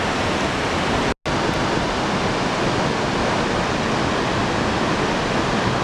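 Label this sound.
waterfall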